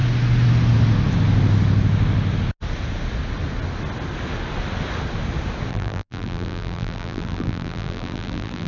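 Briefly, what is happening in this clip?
Ocean surf breaking, with wind buffeting the microphone, broken by a few very short dropouts.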